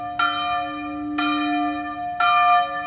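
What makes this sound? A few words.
church bell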